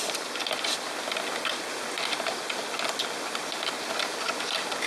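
A cockatoo's beak clicking and prying at the plastic keys of a computer keyboard, the bird trying to pull keys off: irregular sharp clicks and rattles, a few a second, the loudest about a half and one and a half seconds in and again near the end.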